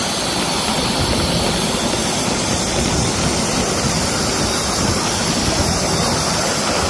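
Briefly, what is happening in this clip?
5-inch gauge live-steam model of a GWR 15xx pannier tank locomotive running along the track: a steady rush of steam and running noise from the engine and its wheels on the rails.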